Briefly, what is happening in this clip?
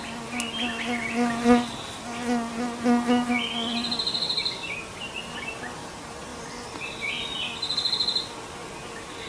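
Forest chorus of insects and birds.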